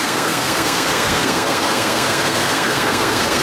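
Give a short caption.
Typhoon storm of strong wind and heavy wind-driven rain.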